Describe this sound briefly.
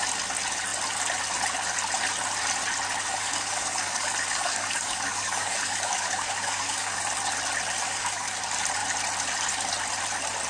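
Water splashing steadily as it streams out of the holes of a 3D-printed PLA aquaponics bubble head on a PVC pipe and falls into the fish tank, mixing air into the water.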